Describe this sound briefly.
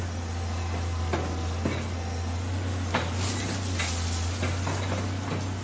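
Excavator demolishing a concrete building: its diesel engine runs with a steady low hum while the arm's attachment breaks concrete in scattered knocks and cracks.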